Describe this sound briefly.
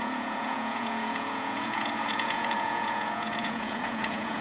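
Off-road rally car driving along a rough dirt track, heard from inside the cockpit: the engine running with its revs rising and falling, under a constant clatter and rattle of the car's body and fittings with many sharp knocks.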